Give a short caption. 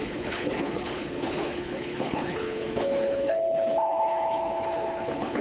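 Fukui Railway Fukubu Line train running.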